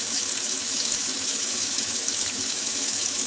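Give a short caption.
Kitchen sink faucet running steadily, a constant stream of tap water pouring into the sink basin with no change in flow.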